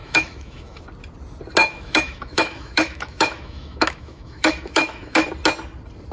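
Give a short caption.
Irregular sharp metal clanks and clinks, some with a short ring, from the die head and pipe being moved about on a Ridgid 300 pipe threading machine.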